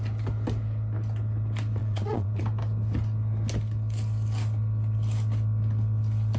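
The iMac's cardboard box being worked open by hand: scattered scrapes, taps and rustles of cardboard being handled and pulled at, over a steady low hum.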